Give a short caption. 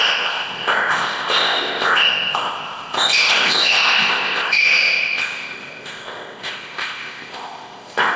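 Table tennis rally.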